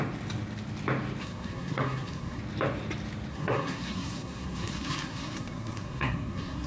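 Kitchen knife slicing raw liver and striking a wooden chopping board: sharp knocks about once a second, six in a row, then a pause and one more near the end. A steady low hum runs underneath.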